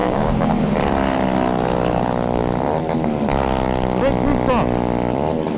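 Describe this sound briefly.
Motorcycles in a group ride, the nearest being the rider's own Tiger, revved over and over.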